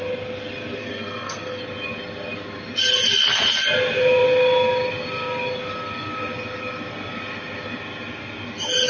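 Electric band saw running with a steady whine, its blade sounding loudly twice, about two and a half and eight and a half seconds in, as it cuts through a large fish.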